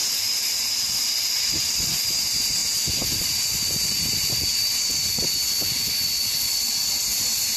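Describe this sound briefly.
Single Fairlie narrow-gauge steam locomotive blowing steam from its open cylinder drain cocks as it tries to start a slate train: a loud, steady hiss with a high whistling tone in it that slowly falls in pitch.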